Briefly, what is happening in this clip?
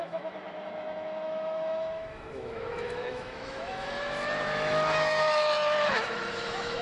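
De Tomaso P72 supercar accelerating hard, its engine note climbing in pitch through the gears.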